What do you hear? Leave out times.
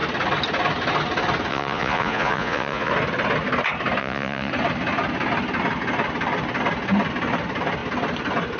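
Sonalika DI 740 III tractor's diesel engine idling steadily.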